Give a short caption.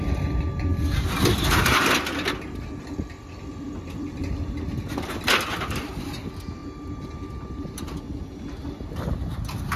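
Heavy landfill machinery running over the trash pile: a steady engine rumble with three long, loud surges of grinding noise as trash is pushed and crushed.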